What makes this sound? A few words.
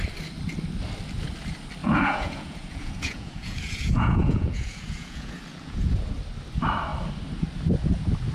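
wind noise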